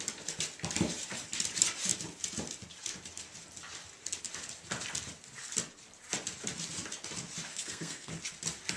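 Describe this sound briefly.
Irish Jack Russell Terrier puppies play-fighting: scuffling, with claws scratching and tapping on a board floor, and short puppy whines and growls now and then.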